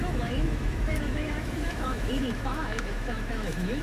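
A radio announcer talking over the car radio, heard inside the vehicle's cabin over the steady low rumble of its running engine.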